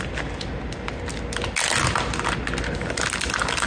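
Zip-top plastic freezer bag of ground beef crinkling as it is handled and squeezed, with a sudden loud rustle about two seconds in, then lighter, scattered crinkles.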